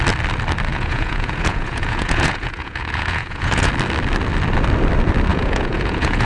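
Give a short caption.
Onboard sound from a 1/10-scale electric Xray T4 touring car running at speed: a loud, steady rush of wind and tyre noise on the microphone.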